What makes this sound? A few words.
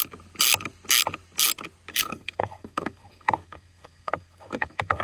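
ratchet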